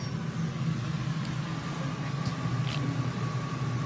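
Camper trailer air conditioner running: a steady low hum, with a faint thin steady tone joining about a second in.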